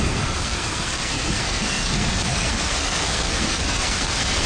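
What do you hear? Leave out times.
Heavy rain falling on woodland foliage: a steady hiss that grows gradually louder.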